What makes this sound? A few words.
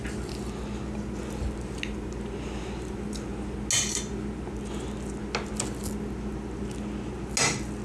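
cutlery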